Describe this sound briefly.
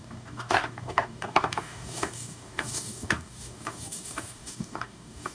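Kittens playing with a plastic ball-track cat toy: scattered light clicks, taps and brief rustling as they bat at the ball and the plastic.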